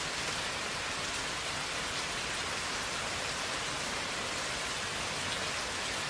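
Steady rain ambience, an even patter of rain with no change throughout.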